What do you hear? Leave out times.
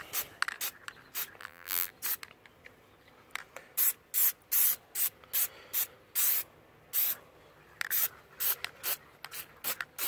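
Aerosol can of Plasti Dip rubber coating spraying onto a metal wiper arm in many short hissing bursts.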